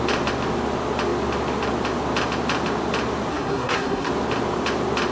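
Marker pen writing on a whiteboard: a faint run of irregular short ticks and taps as the pen strokes go down, over a low room hum.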